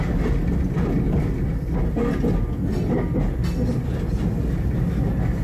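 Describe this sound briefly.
Brisbane City Council FM Saloon tram 400 running along the track, heard from inside the saloon: a steady low rumble with scattered clicks and knocks from the wheels and car body.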